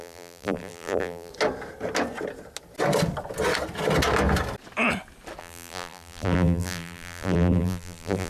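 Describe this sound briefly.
Wrench clinking and clicking on a car battery's hold-down bolt in short separate strokes.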